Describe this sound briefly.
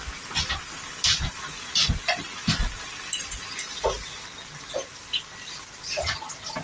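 Oil sizzling and popping around vegetable pitha pastries deep-frying in a pan, with clicks and scrapes of a fork turning them against the metal pan.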